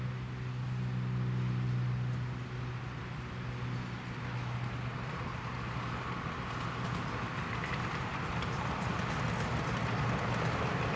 Wabash, Frisco and Pacific Railroad, Glencoe, Missouri, USA - Wabash, Frisco and Pacific Railroad
Recording of wind blowing through the trees and an airplane overhead followed by the mighty Wabash, Frisco and Pacific steam train. The Wabash, Frisco and Pacific Railroad operates steam locomotives on about a mile of 12 gauge track in the woods next to the Meramec River. It gives rides to small children and their parents who sit on the top of miniature train cars Sunday afternoons May to October (weather permitting). The railroad is closed for this season but this day the train was apparently taking out a group of teenage boys to help on track maintenance. They sat huddled on top of the last car. As they passed and just before disappearing back into the woods someone is heard asking, “You ok?” Immediately after this a projectile is detected striking the ground (0:37). Train whistle sounds at 0:57.
Missouri, United States of America, 31 October 2020, 15:05